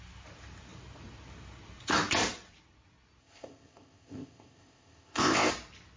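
Pneumatic finish nailer firing twice, about three seconds apart, driving 2.5-inch finish nails into wood. Each shot is a sharp double crack.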